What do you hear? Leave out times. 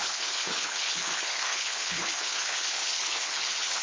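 Vegetables, meatballs and sliced sausage sizzling steadily in a hot pan as they are stir-fried with a wooden spatula, with irregular soft knocks of the stirring against the pan and one sharper knock late on.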